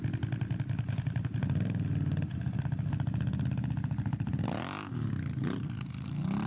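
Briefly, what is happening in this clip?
Sport quad (ATV) engines revving up and down as the quads ride across dirt.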